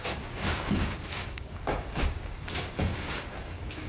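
Irregular light clicks and knocks of a camp cot's metal leg parts being handled and worked free at the frame, with fabric rustling between them.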